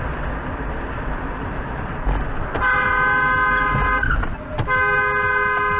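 A car horn blown in two long blasts, the first about two and a half seconds in and the second after a brief break, over steady road noise heard from inside a moving car.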